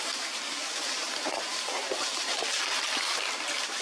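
Outdoor forest background: a steady hiss with scattered sharp clicks and light rustling, the loudest click about one and a half seconds in.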